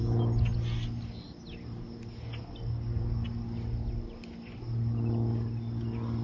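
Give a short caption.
American bullfrog calling: a deep, droning note repeated in several long stretches with short gaps between them.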